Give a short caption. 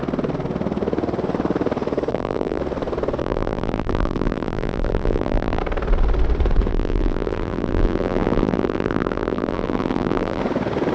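Airbus Helicopters H125 (AS350B1 Ecureuil) with its Turbomeca Arriel 1D turboshaft, lifting off and flying away.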